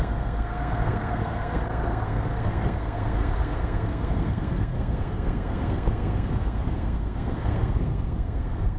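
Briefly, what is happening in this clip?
BMW R1250 GS Adventure's 1254 cc boxer-twin engine droning steadily at highway cruising speed, about 55–60 mph, under a constant low rumble of wind on the microphone.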